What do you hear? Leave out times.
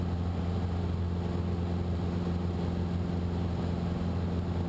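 Cessna 150's four-cylinder Continental O-200 engine and propeller running steadily in flight, heard from inside the cabin as an even, unchanging drone.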